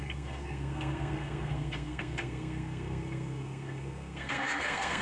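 Daihatsu Espass minivan engine idling with a steady low hum, heard from the driver's seat, with scattered light clicks. Near the end a sudden louder rush of noise lasts about a second.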